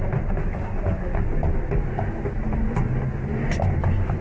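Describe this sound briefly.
Hands pressing and patting yeast dough flat on a floured countertop.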